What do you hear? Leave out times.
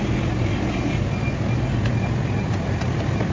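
Car horn sounded in about five short toots, the loudest sounds here, over a low steady hum that stops just after them.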